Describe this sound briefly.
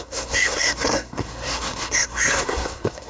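Knife blade scraping and cutting along the edge of a plastic blister pack on its cardboard backing card, with plastic crinkling and a few sharp clicks.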